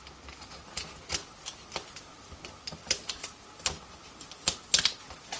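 Scattered light, irregular clicks and taps of fingertips, long fingernails and cardstock on a craft mat as small card pieces and foam dimensionals are pressed down by hand.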